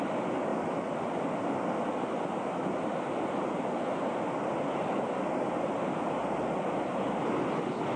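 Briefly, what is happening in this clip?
Steady rushing roar of a brook in flash flood, with muddy floodwater pouring fast over its banks.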